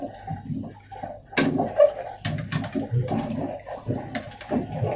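Metal ladle stirring rice in a thin masala liquid in an aluminium pot, knocking and clinking irregularly against the pot's sides and bottom.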